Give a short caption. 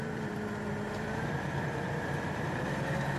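Detroit Diesel Series 60 diesel engine of a 2002 MCI D4000 bus, heard from inside at the rear, pulling away from idle and accelerating. Its pitch climbs and steps several times as the automatic transmission shifts.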